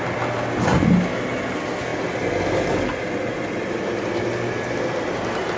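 HO scale model train coaches running along the track, a steady running noise of wheels on rails. A short knock sounds about a second in.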